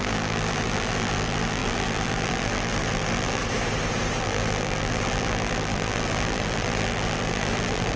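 Plasser & Theurer FRM-85F track maintenance machine's diesel engine running steadily, a loud even drone with a low hum that does not change.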